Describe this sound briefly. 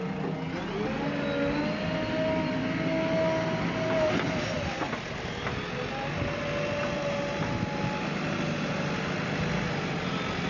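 JCB 3DX backhoe loader's diesel engine running under working load, its pitch rising and falling as the hydraulics move the buckets, with a few sharp knocks.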